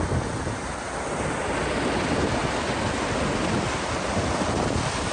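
Stream water pouring over a low concrete fish barrier and churning in white water below, a steady rushing.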